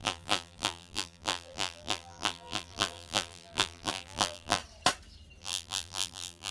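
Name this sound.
chopping blade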